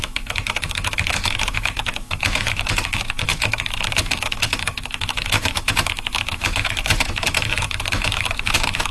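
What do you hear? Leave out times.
Continuous fast typing on a Cherry G80 mechanical keyboard with tactile Cherry MX Clear switches.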